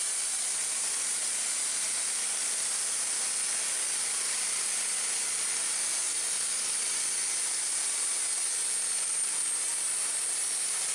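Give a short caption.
Wood-Mizer LT15 band sawmill's engine idling.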